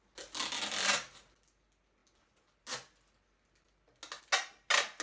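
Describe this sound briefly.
Aluminium drink cans being handled and knocked together.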